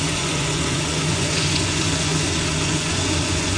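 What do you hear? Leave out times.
Shishito peppers and chikuwa sizzling in a nonstick frying pan as they are stir-fried with a sweet-salty seasoning.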